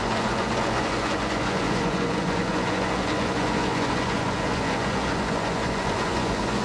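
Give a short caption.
Automatic car wash spraying water onto the car, heard from inside the cabin: a loud, steady hiss of spray over a low machine hum, swelling and easing as the wash moves.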